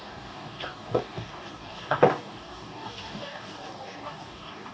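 Water poured from a plastic cup into a hot pan of frying chicken mixture, hissing and bubbling, with a few sharp knocks, the loudest about two seconds in.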